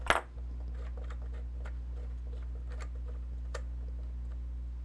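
Adjustable wrench clinking twice against a metal hex fitting on an aluminium housing, then light metallic ticks every second or so as the fill-port fitting is unscrewed by hand, over a steady low hum.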